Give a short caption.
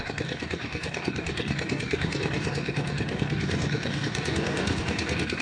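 A small engine running steadily with a rapid, even pulse that holds the same speed throughout.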